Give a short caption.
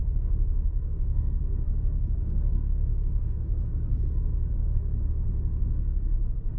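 Car idling with a steady low rumble while stopped at a traffic light.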